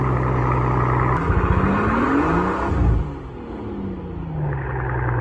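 Mercedes-Benz S65 AMG's twin-turbo V12 exhaust, revved and held at raised revs, with a rise in revs to a peak about halfway through that falls back before being held again. The turbo whistle fitted in the exhaust tip gives no whistle at all.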